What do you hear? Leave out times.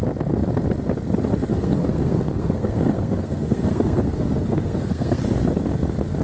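A road vehicle travelling at speed.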